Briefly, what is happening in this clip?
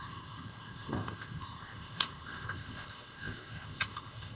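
Eating by hand from a steel pan: chewing and a few sharp clicks.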